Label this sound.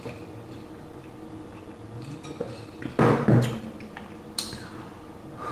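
spoon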